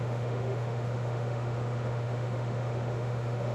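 A steady low hum with an even hiss over it, unchanging throughout: room tone.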